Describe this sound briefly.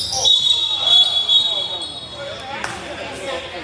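Basketball game on a hardwood gym floor: the ball bouncing and dribbling, sneakers squeaking, and players and spectators calling out.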